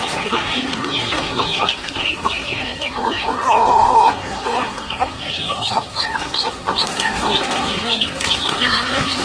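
A crowd of ducklings peeping, many short high chirps overlapping several times a second. A louder, lower call sounds once about three and a half seconds in.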